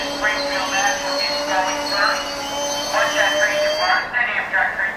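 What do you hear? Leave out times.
Amtrak Amfleet passenger cars rolling past and slowing to a stop, their wheels and brakes squealing in several high, wavering tones.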